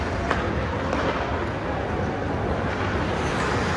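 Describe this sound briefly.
Ice hockey rink ambience.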